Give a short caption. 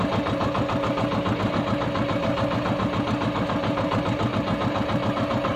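Outrigger boat's engine running steadily under way, a fast even pulsing beat with no change in speed.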